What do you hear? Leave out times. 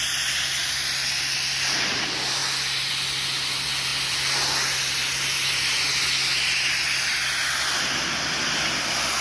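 Hot-water pressure washer lance spraying a high-pressure jet onto concrete paving slabs to strip off chewing gum.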